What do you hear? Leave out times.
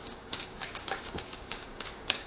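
A deck of oracle cards being shuffled and handled: a run of faint, irregular clicks and snaps of card against card.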